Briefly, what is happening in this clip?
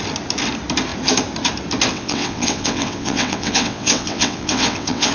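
Plastic LEGO Technic gears running and rattling inside a sequential 3+R gearbox turned by hand, with many irregular sharp clicks from the gear teeth and the rotary shift catch.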